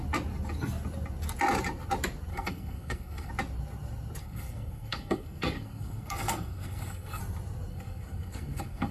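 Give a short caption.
Scattered clicks and knocks of a Mazda Miata's valve cover being worked loose and lifted off the twin-cam engine, metal on metal, over a steady low hum.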